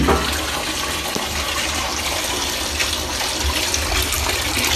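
Water running in a bathtub, a steady rush, with a loud thump right at the start and a short click about one and a half seconds in.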